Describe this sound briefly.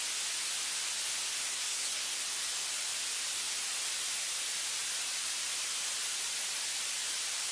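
Steady, unbroken static hiss, brightest in the high range, with nothing else standing out.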